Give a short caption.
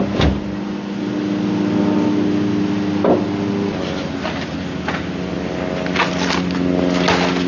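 Steady low hum throughout, with a few sharp knocks.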